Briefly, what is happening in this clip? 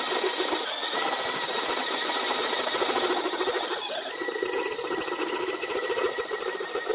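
19.2-volt DieHard cordless drill running a step bit through a metal spark plug non-fouler, cutting it out to take an O2 sensor. A few light knocks come first.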